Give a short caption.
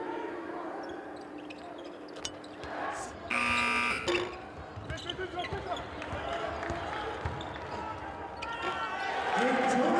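Live college basketball game sounds in an almost empty arena: a basketball being dribbled and players shouting on the court.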